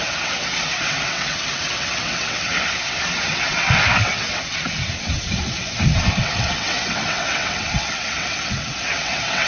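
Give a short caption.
Garden hose spray nozzle hissing steadily as its jet hits plastic toys in a plastic tub, with patches of heavier splashing now and then.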